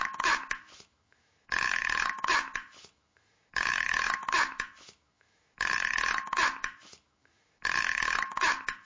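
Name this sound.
sound loop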